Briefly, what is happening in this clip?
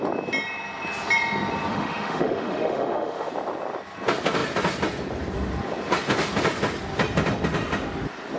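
Union Pacific freight train passing a grade crossing.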